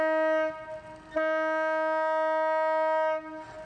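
Fishing trawler's horn sounding long, steady blasts: one ending under a second in, then another of about two seconds. This is the boat signalling its departure from port.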